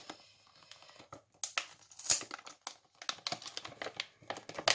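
A box of washi tape rolls being handled and opened: rustling, crinkling and light clicks, with sharper knocks about two seconds in and near the end.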